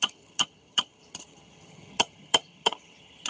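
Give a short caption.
Hand hammer beating a red-hot steel knife blade on a steel post anvil.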